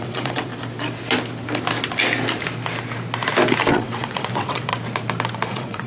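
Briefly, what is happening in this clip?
Handling noise as a Sena 10U microphone and control unit are pressed into a Schuberth C3 helmet's shell and padding: irregular small plastic clicks, taps and fabric rustling in clusters, over a steady low hum.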